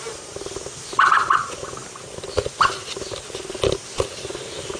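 Young ostrich chirping: a quick run of short chirps about a second in, then a couple of single short notes, with two sharp clicks near the end.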